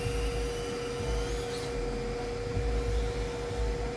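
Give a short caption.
Electric motors of RC drift cars whining, the pitch sweeping up and dropping away several times as the cars accelerate and lift through the corners, over a steady low hum.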